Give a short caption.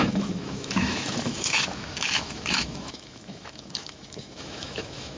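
Wooden plates and cutlery knocking and clinking on a wooden slat table.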